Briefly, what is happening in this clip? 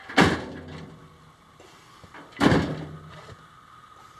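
Three shovelfuls of dirt dumped into a metal wheelbarrow, each a sharp thud that rings briefly.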